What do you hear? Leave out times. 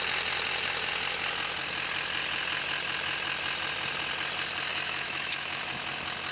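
A 6.6-litre LML Duramax V8 turbo-diesel idling steadily.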